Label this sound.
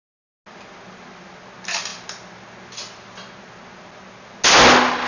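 rifle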